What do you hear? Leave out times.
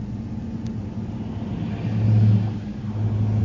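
Oncoming pickup truck driving past close.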